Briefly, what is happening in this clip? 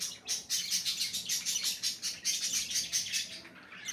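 Budgerigars chattering and squawking: a dense run of rapid, high-pitched chirps with a few brief lulls.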